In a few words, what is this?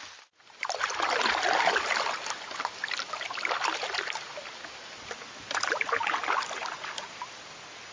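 rain, canoe paddling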